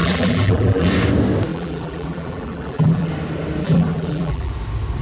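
Sliding and brushing swishes as a model built of small magnetic balls is handled and turned on a table, then two sharp clicks about a second apart as a strip of magnetic balls is pulled off the structure and snaps.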